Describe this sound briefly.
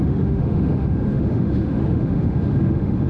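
Steady in-flight cabin noise of a Boeing 767-300 heard beside the wing: a constant low rush of engines and airflow with a thin steady whine over it, the flaps extended for the approach.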